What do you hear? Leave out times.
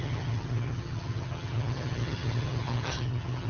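Steady low drone of a large livestock truck's engine idling, with a few sharp clicks and knocks of metal.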